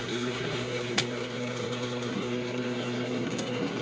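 MakerBot Replicator Z18 3D printer running, with the steady whine and hum of its stepper motors as it prints. Two small sharp clicks, about a second in and near the end, as the printed plastic chain is snapped off its raft.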